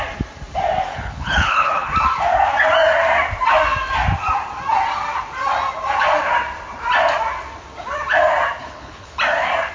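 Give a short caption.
A pack of beagles giving voice on a swamp rabbit's trail: many overlapping bays and yips run on almost without a break.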